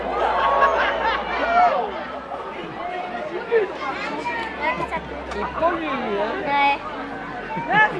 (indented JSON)
{
  "title": "Mont-Saint-Guibert, Belgique - Soapbox race",
  "date": "2015-09-13 15:00:00",
  "description": "A soapbox race in Mont-St-Guibert. A very strange gravity racer is driving. There's green smoke everywhere behind him.",
  "latitude": "50.64",
  "longitude": "4.61",
  "altitude": "89",
  "timezone": "Europe/Brussels"
}